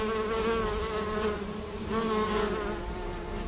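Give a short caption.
Many bees buzzing as they forage on corn tassels.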